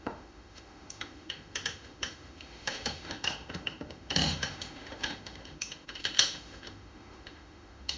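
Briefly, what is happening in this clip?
Metal parts of a Stanley hand plane being handled and fitted: irregular small clicks, taps and scrapes as the blade and lever cap are seated and adjusted on the cast iron body, with a few louder knocks among them.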